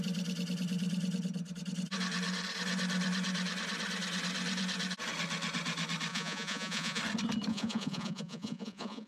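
Turning tool cutting into a spinning wooden bowl blank on a wood lathe: a loud, steady shaving noise over a low hum. It dies away near the end as the lathe comes to a stop.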